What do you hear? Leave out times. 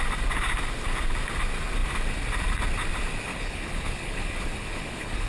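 Wind buffeting the microphone of a body-worn action camera as a low rumble.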